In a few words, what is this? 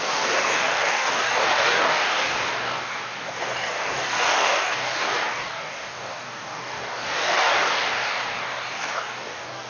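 waves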